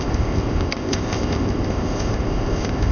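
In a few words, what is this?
keyboard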